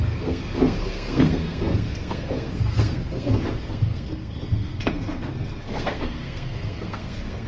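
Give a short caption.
Goats' hooves knocking and scuffing irregularly on a wooden slatted pen floor, over a steady low rumble.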